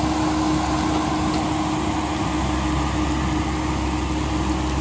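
Diesel engine of a Caterpillar hydraulic excavator running steadily while it digs: a constant low rumble with a steady hum over it.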